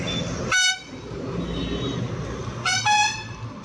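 Vehicle horn honking on a busy road: a short toot about a second in and a longer blast near the end, over a steady rumble of traffic.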